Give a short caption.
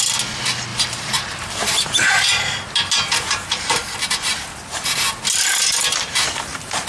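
Socket ratchet clicking in repeated short runs of strokes, with brief pauses between them, as it tightens the nut on an exhaust pipe clamp.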